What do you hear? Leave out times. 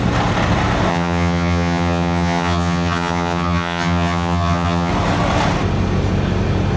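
Fire apparatus engines idling with a steady low rumble.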